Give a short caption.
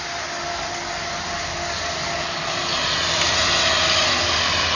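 Kubota DC-70 tracked combine harvester's engine running steadily, growing louder as the machine drives down steel ramps off a barge.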